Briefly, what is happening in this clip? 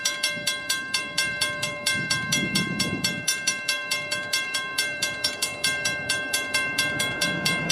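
WC Hayes mechanical grade-crossing bell ringing with rapid, even strokes at an activated crossing.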